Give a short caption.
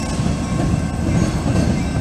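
Norfolk Southern diesel freight locomotive sounding its multi-note horn: a short blast.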